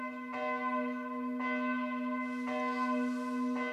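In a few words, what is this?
church bell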